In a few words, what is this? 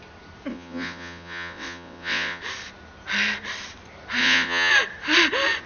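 gasping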